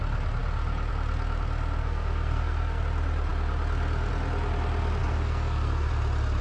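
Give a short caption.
Fortschritt ZT tractor diesel engines running steadily under the load of a snow plough blade, in three takes.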